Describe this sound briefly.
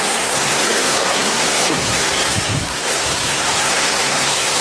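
Heavy thunderstorm rain mixed with small hail pouring down onto concrete, a dense steady hiss of drops.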